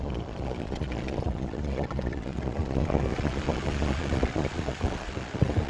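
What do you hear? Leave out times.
Wind buffeting the microphone, a rough low rumble, over the steady wash of ocean surf.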